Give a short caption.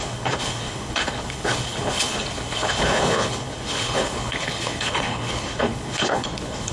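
Scattered clicks, knocks and rubbing of paper-crafting supplies being handled on a work table.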